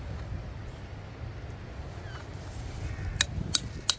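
Two sharp metallic taps, about a third of a second apart near the end: a hammer striking a chisel set against a small sea-worn fossil nodule to split it open. A low steady rumble runs underneath.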